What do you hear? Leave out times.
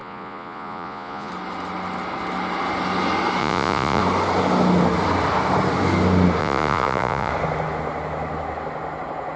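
Two coupled Class 158 diesel multiple units passing at speed.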